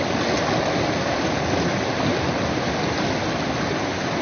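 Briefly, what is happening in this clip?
A fast-flowing river running steadily, a constant rush of water with no separate events.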